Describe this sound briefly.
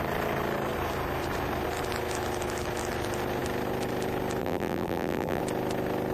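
Honda VTX 1300R's V-twin engine running at road speed through Hard Krome K2 exhaust pipes fitted with Michael's Resonators.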